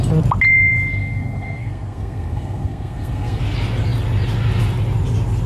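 A short rising whistle, then a single bright bell-like ding just under half a second in that rings out and fades over about a second.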